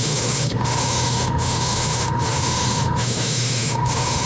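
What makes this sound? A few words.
airbrush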